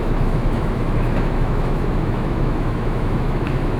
Chiayi Station, Taiwan High Speed Rail - On the platform
On the platform, Traveling by train, Train arrived, Zoom H4n+ Soundman OKM II
Taibao City, Chiayi County, Taiwan